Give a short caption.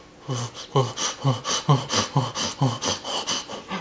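A man panting and gasping hard in short, voiced breaths, his mouth burning from the extremely hot Paqui One Chip Challenge chip.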